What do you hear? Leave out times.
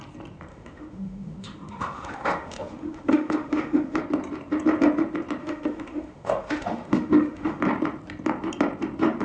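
Close-miked chewing and crunching of chalk in the mouth.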